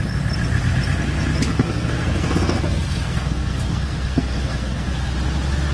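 Mercedes OM617 five-cylinder diesel engine in an off-road Toyota, running at low revs as the vehicle crawls up a rock ledge, with a few faint clicks. The low rumble eases off near the end.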